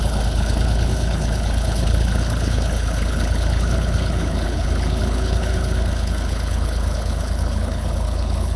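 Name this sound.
tractor engine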